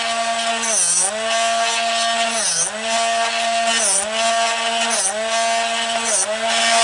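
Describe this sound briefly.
Drill Doctor 500X drill bit sharpener switched on and grinding a drill bit as it is turned in the sharpening port.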